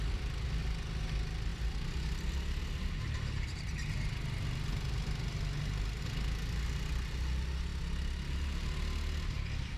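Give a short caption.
Go-kart engine running steadily at speed, heard from the kart itself, loud and deep.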